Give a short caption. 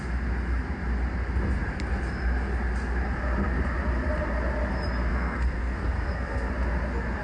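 Steady running noise of a double-deck electric suburban train heard from inside the carriage: a low rumble and rush of wheels on rail, with a few light clicks.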